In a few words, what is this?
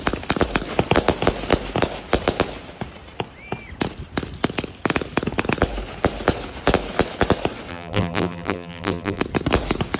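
firework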